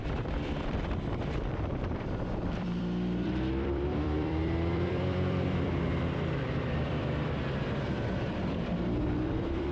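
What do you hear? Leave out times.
Yamaha Bravo snowmobile's two-stroke engine running at a steady speed over track and snow noise.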